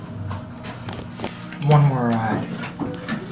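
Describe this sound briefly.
Ride noise inside a descending Westinghouse traction elevator car: a steady low hum with scattered light clicks.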